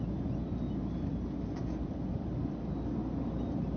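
A single brief, high-pitched chirp about a second in, a black-capped chickadee call note, over a quiet steady background hush.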